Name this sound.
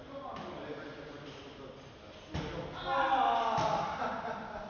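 ball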